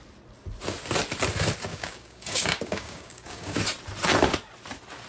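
Bubble wrap rustling and crinkling as it is handled and pulled off a packed item, in several uneven surges starting about a second in.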